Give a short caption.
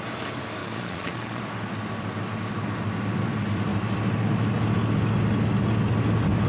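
An idling vehicle gives a steady low hum under a steady hiss.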